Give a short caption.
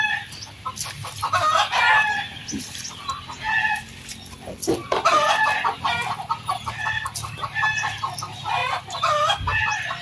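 Backyard chickens clucking and calling on and off.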